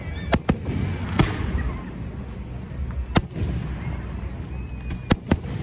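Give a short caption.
Fireworks display: aerial shells bursting overhead, about eight sharp bangs at irregular intervals with a steady low rumble between them.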